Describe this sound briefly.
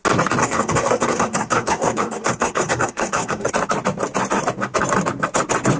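Homemade spring-loaded plunger chopper made from a plastic jar, pressed rapidly over and over.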